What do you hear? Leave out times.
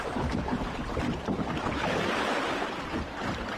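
Shallow river water rushing and splashing around a canoe running through riffles, with wind buffeting the microphone. Short sharp knocks and splashes come now and then, at no regular beat.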